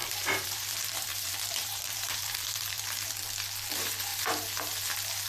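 Cooked rice sizzling in hot ghee in a pan as it is stirred with a steel spoon, a steady crackling fry with the spoon clicking and scraping against the pan several times.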